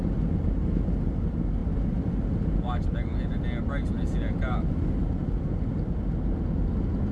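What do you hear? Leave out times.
A car driving at highway speed, heard from inside the cabin: a steady, loud, low rumble of road and engine noise.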